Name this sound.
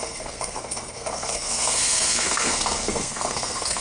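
bong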